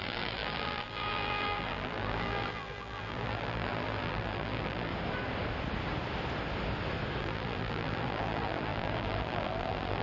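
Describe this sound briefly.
Dense road traffic at a busy roundabout: a steady wash of engines and tyres.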